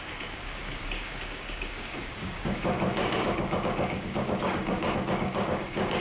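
Rapid, rhythmic knocking, several knocks a second, that starts about two and a half seconds in after a low hiss: a stainless steel tube being knocked to pack thermite powder tight inside it.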